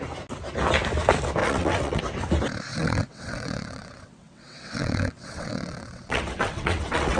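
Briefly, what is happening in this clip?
A corgi's close-up breathing noises: a fast run of crackly sniffing and breathing sounds.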